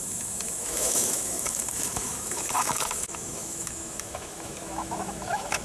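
Footsteps and rustling through grass as someone walks, heard as irregular light patter, busiest in the first half. A steady high chirr of insects runs behind.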